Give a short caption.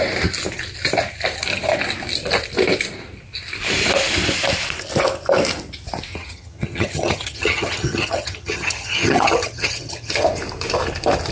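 Alaskan Malamute chewing and tearing at raw beef ribs.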